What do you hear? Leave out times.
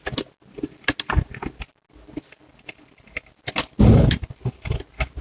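Kleinbahn H0 model ÖBB 5046 railcar running along the track, its wheels clicking irregularly over rail joints and turnout frogs.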